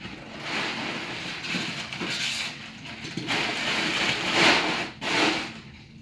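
Irregular rustling and crinkling as statue pieces are handled and fitted together during assembly, with louder swells near the middle and end that stop about five and a half seconds in.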